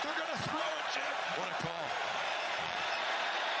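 Football field audio from a stadium broadcast: a steady wash of crowd noise with players' shouts at the line of scrimmage before the snap, and a few sharp claps or thuds in the first two seconds.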